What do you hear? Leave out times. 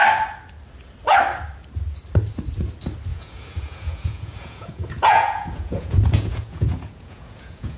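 A dog barking: five short, sharp barks.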